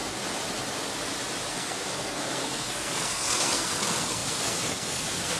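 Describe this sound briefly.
Christ automatic car wash heard from inside the car: rotating polyethylene brushes sweep across the windows and bodywork, and water sprays and runs over the glass, all as one steady, muffled wash of noise.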